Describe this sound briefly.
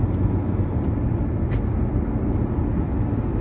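Steady low rumble of a car's engine and tyres at highway speed, heard from inside the cabin, with a few faint light ticks.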